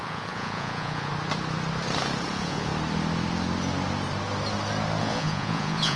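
Steady low hum of a motor vehicle's engine running, growing a little stronger from about one and a half seconds in, over a steady hiss. A few short, high chirps cut through it, the clearest one about five and a half seconds in.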